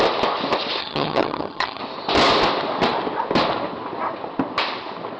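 Fireworks and firecrackers going off in quick, irregular pops and cracks, with one longer, louder burst about halfway through.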